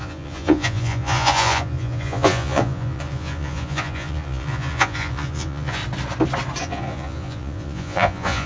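Scattered knocks, clicks and a brief rustle of a cardboard box being opened and a plastic portable espresso maker taken out of it. The sharpest knock comes about eight seconds in. A steady low hum runs underneath.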